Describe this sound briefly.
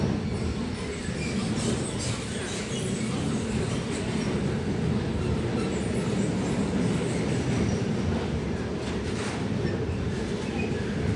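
Freight train of sliding-wall wagons rolling past at speed.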